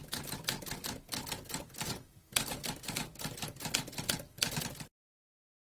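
Typewriter keys clacking in a rapid run, with a short break about halfway through; the typing stops abruptly about four and a half seconds in.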